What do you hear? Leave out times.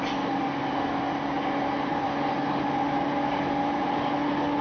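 Interior of a JR East E231-series motor car running at speed: steady whine of the MT73 traction motors and Hitachi IGBT VVVF inverter, in a few held tones over the rumble of wheels on rail.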